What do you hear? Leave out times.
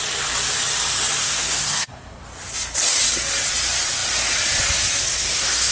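Fine jets of water spraying upward from a homemade PVC-pipe underbody washer fed by a garden hose, a steady hiss.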